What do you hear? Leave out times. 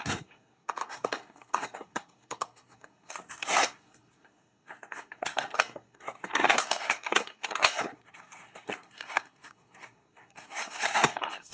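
A diecast toy car's blister pack being torn open by hand: the cardboard backing card rips and the clear plastic blister crinkles and crackles in irregular bursts with short pauses between.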